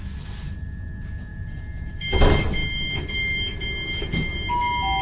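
Class 377 Electrostar's door-closing sequence: a sudden loud clunk about two seconds in, then rapid repeated warning beeps as the sliding passenger doors close before departure.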